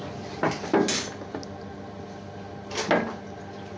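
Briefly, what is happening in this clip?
A metal spoon clattering and knocking against a bowl and spice containers as spices are spooned in: four short clatters over a steady background hum.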